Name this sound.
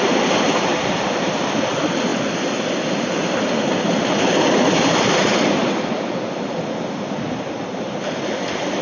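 surf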